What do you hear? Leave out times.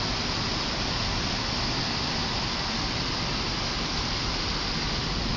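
Steady rushing noise from inside a slowly moving vehicle in the rain: engine and tyre noise mixed with rain.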